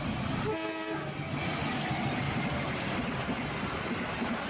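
KAI diesel locomotive hauling a passenger train past, with a steady rumble of engine and wheels on the rails. It gives a brief horn toot about a second in.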